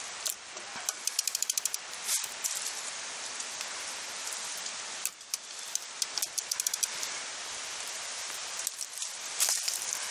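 Socket ratchet clicking in two quick runs of about ten clicks as the trailer's axle spindle nut is snugged down over the freshly greased wheel bearing, with a few single knocks in between.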